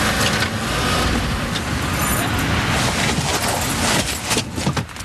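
Motor vehicle noise: cars running at speed, a steady loud rush of engine and road sound that dips briefly about four and a half seconds in.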